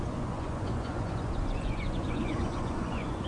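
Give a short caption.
Small birds calling outside: scattered short chirps.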